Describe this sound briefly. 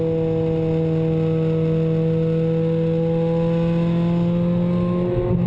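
Honda CRX Si race car's four-cylinder engine, heard from inside the cabin at high revs.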